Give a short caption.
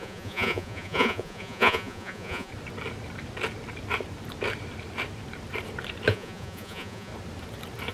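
Crunching and chewing of a fried wonton chip heaped with creamy crab rangoon dip.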